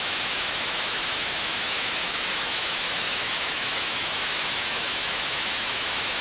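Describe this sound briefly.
Steady white noise: an even, unchanging hiss, brightest in the high frequencies.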